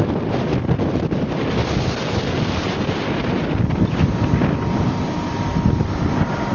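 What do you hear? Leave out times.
Gusty wind buffeting the microphone, loud and continuous.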